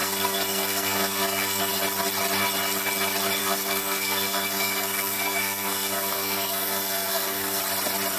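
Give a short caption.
Homemade wood lathe's electric motor running steadily with a constant hum, spinning a wooden lure blank while a chisel is held against it to shape the wood.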